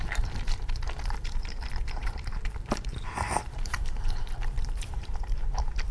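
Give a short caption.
Close-miked eating: a person chewing and biting food, with a few sharp crunches standing out, over a steady low hum.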